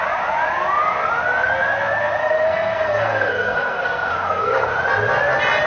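Emergency vehicle siren wailing, its pitch rising and falling slowly, with a second, lower wail alongside it, over low street traffic noise.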